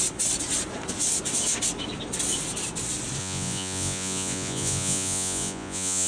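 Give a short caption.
Aerosol tin of water-based citrus degreaser spraying in repeated hissing bursts, broken by many short pauses, as it is worked over a motorcycle engine and frame.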